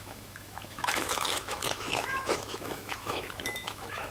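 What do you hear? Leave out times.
Close-miked crunching of panipuri: crisp hollow puri shells cracking as they are broken open and bitten.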